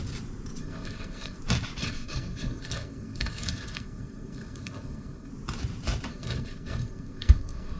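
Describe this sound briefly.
Kitchen knife cutting open an air-fried jacket potato held in kitchen tongs on a wooden chopping board: a run of faint scrapes and small clicks.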